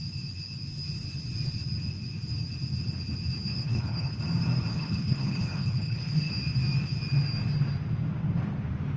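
Altar bells rung continuously at the elevation of the chalice after the consecration: a steady high ringing that stops about eight seconds in, over a low rumble.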